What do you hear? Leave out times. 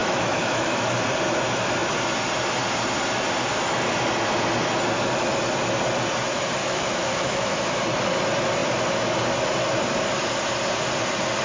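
Steady rushing noise of a Kfir fighter jet in flight.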